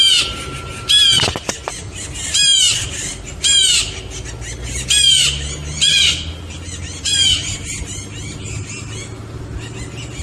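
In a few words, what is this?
blue jay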